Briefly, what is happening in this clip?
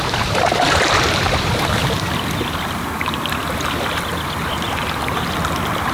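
Small lake waves lapping and splashing against shoreline rocks in a steady, uneven wash.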